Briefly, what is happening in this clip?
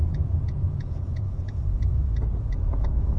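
In-cabin sound of a Fiat Panda 4x4 being driven.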